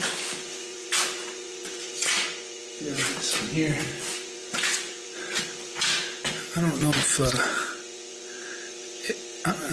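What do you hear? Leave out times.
Steady electrical hum with two tones.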